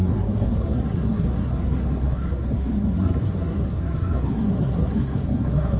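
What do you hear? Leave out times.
Hitachi ZW310 wheel loader's diesel engine running as the machine works a sand pile, its pitch stepping up and down.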